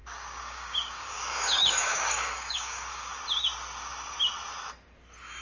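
Recorded Crimson-backed Tanager calls: short, sharp down-slurred notes repeated about once a second over the steady hiss of a field recording, with a cluster of higher chirps about one and a half seconds in. The recording cuts off about four and a half seconds in and another begins near the end.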